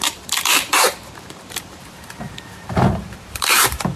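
Clear packing tape being pulled off a handheld tape gun and pressed around a cardboard bundle: several short ripping screeches in the first second, a dull thump about three seconds in, then a longer rip.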